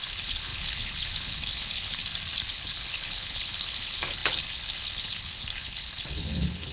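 Food frying in hot oil: a steady sizzle and crackle that starts abruptly, with a sharp click about halfway through and a low thump shortly before it dies away near the end.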